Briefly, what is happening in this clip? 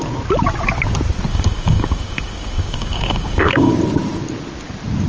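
Underwater handling noise of a speargun with a speared parore on its shaft, heard through a submerged camera: faint clicks, knocks and rustling.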